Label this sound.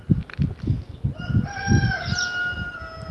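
rooster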